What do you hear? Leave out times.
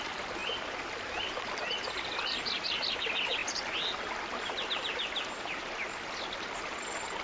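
Forest stream running steadily over rocks, with small birds singing over it: repeated short chirps and a couple of fast trills.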